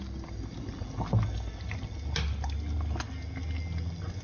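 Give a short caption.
Metal spoon stirring and scooping sauce in a pot of meat and potatoes: faint liquid sloshing and dripping, with scattered light clicks of the spoon against the pot.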